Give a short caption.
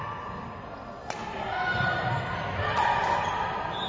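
Indoor court game: a ball bouncing on a hard floor in a large, echoing hall, with sharp irregular impacts and players calling out.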